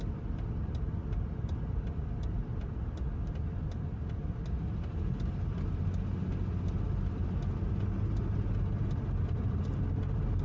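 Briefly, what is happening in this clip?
A car driving.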